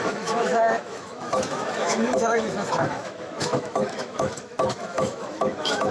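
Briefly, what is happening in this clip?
Climbing perch being scaled by hand against a boti blade.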